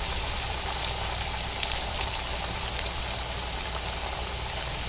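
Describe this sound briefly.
Masala chana dal vadas deep-frying in very hot oil in a pan: a steady, even crackling sizzle.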